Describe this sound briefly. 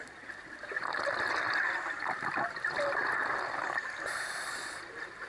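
Scuba regulator breathing underwater.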